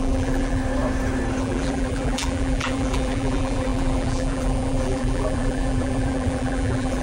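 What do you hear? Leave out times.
Steady drone of the research vessel CCGS W.E. Ricker's engines and deck machinery: a constant hum over a low rumble.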